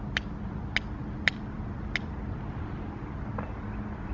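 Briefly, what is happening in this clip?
Steel striker struck against a small piece of flint.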